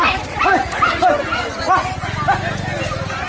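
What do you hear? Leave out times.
People's voices calling out in short, separate shouts, over a low steady background rumble.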